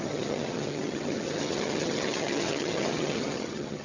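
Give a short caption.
Swift river current at an estuary rushing and lapping in a steady wash, the water running high and fast on a rising tide.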